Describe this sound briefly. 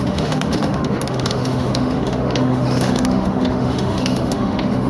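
Footsteps crossing a suspension bridge of redwood planks hung on cable and manila rope, heard as scattered light clicks and knocks. A steady low hum runs under them throughout.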